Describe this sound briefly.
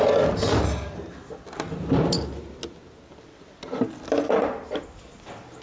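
Metal clinks, knocks and scraping of internal circlip pliers working a circlip in a bearing housing of a metal gearbox casing, in several separate bouts with short pauses.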